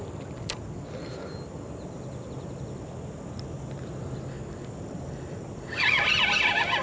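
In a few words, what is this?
fishing reel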